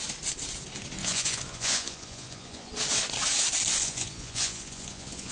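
Leaves and stems rustling and dry leaf litter crunching underfoot as a person pushes through dense undergrowth, in irregular bursts.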